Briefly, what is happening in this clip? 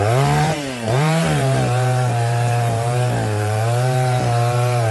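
Two-stroke chainsaw engine being started again, its pitch rising as it catches. It runs at speed in spells and cuts out a few times.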